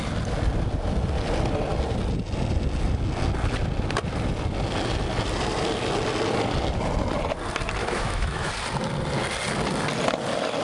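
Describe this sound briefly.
Skateboard wheels rolling over concrete, with frequent clacks and knocks as the board pops, lands and grinds on ledges.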